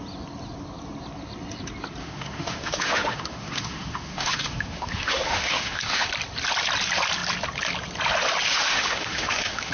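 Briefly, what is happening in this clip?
Hands digging and groping in wet, watery mud for catfish.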